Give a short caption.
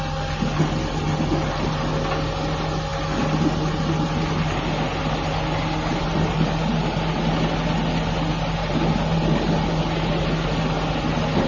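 Concrete mixer truck's diesel engine running steadily with a constant hum while the drum discharges, and wet concrete sliding down the chute and splashing into the pit.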